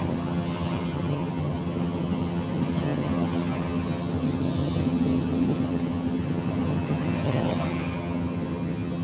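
Engines of old farm tractors running steadily as they drive past one after another, a low engine drone that swells about seven and a half seconds in as one passes close.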